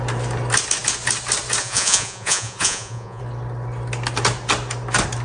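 Smith Corona Coronet Automatic 12 electric typewriter being typed on: a quick run of type-bar strikes, a pause of about a second, then a few more strikes, over the steady low hum of its running motor.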